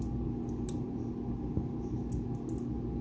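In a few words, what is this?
lock pick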